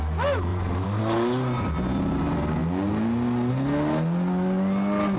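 Demolition derby car engines revving up and down close by, one engine's pitch climbing steadily for a few seconds and then dropping sharply near the end.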